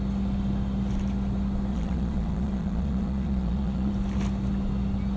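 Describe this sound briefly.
Engine idling steadily, a constant low hum.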